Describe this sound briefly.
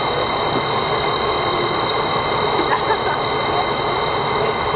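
C57 steam locomotive in steam, giving a steady hiss with a constant thin whine running under it, over the chatter of a crowd.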